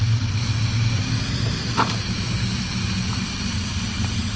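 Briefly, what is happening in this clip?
MTN 94 low-pressure aerosol spray paint can fitted with a wide transversal fatcap, hissing as paint is sprayed onto a wall.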